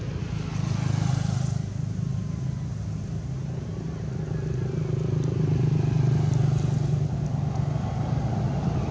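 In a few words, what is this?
engine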